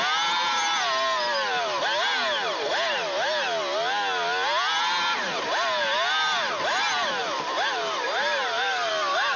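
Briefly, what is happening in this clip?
An old front-end loader's engine running hard while it shoves a truck chassis.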